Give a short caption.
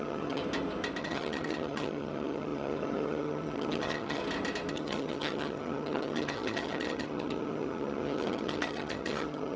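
Power hammer striking a red-hot cable Damascus bar in a rapid, steady run of blows as the blade is drawn out.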